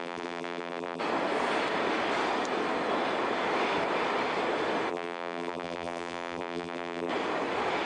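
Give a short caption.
R142 subway train running out of the station, with loud, continuous wheel and motor noise.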